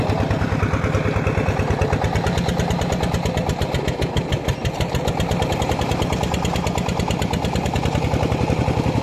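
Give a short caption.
Single-cylinder diesel engine of a công nông farm cart running with a steady, rapid beat of firing strokes while it pulls a load of logs slowly over dirt.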